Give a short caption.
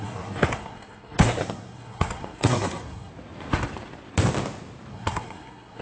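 Aerial fireworks display.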